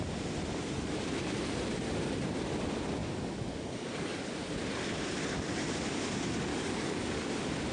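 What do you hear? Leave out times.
Ocean surf breaking and washing up the shore, with wind buffeting the microphone.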